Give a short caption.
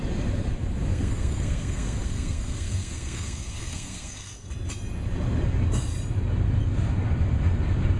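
Double-stack container cars of a long freight train rolling past: steel wheels rumbling and clattering over the rails.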